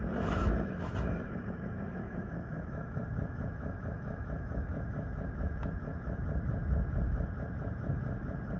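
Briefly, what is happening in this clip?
DXR2 RC bulldozer with its engine sound running steadily at idle.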